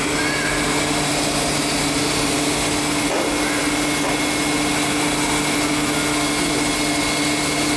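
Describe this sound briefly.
Horizontal foam splitting machine running steadily while it splits polyethylene (PE) foam sheet, its electric motor and feed rollers giving a constant hum with a steady low tone. A few light knocks break in now and then.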